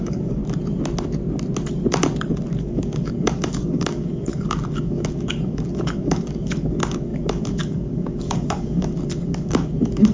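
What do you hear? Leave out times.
Close-up chewing of raw, uncooked rice grains.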